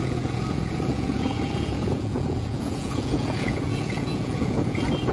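Honda SP motorcycle engine running steadily while riding at a cruising speed of about 35 km/h, with road and wind noise over it.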